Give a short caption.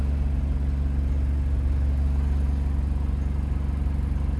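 London bus diesel engine idling with a steady low drone.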